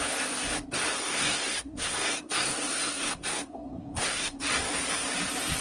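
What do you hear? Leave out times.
Paint being sprayed onto a prop: a hiss that starts and stops sharply about a dozen times.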